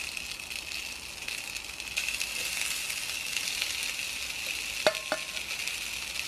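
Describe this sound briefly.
Beef burger patty sizzling on a George Foreman electric grill, a steady hiss with a few sharp clicks of tongs against the grill.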